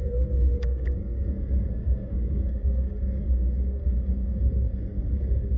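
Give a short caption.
Steady low rumble of a moving vehicle.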